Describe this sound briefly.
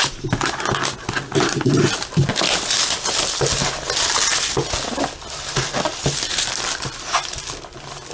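A sealed Panini Playbook football card box being torn open by hand, its plastic wrapping and cardboard tearing and crinkling in irregular bursts with scattered clicks.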